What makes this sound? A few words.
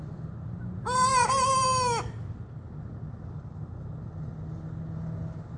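rooster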